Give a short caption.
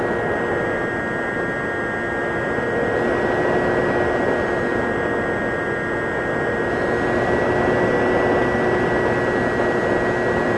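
Radio-controlled model airplane's motor and propeller, heard from the onboard camera: a steady whine of several tones that drift slightly in pitch, over the rush of wind past the airframe.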